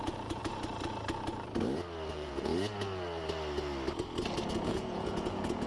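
Dirt bike engines running, among them a freshly rebuilt KTM 300 XC-W two-stroke, with the throttle blipped up and down several times about two seconds in before settling back to idle.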